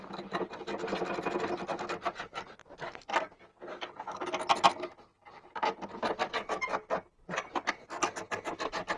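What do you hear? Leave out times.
Ratcheting socket wrench clicking in repeated short bursts of rapid clicks.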